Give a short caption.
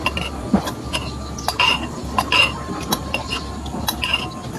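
A spoon stirring a chocolate mixture in a glass bowl, knocking and clinking against the glass in short, irregular taps.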